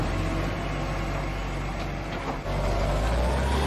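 Heavy truck engine running with a steady low rumble that gets louder about two-thirds of the way through, joined by a faint rising whine.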